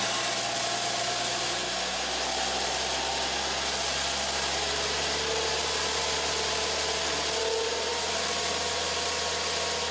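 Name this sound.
snow blower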